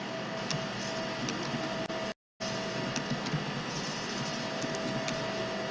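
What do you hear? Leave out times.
Steady room noise: a constant hum and hiss with a faint steady tone and a few scattered light clicks.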